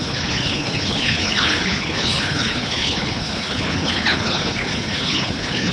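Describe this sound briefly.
Steady outdoor background noise with many faint bird chirps scattered throughout.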